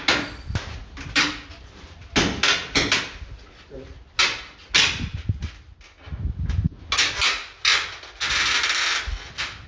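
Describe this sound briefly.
Hammer blows and knocks on a white window frame as it is prised out of the wall during demolition, irregular sharp strikes, often several in quick succession.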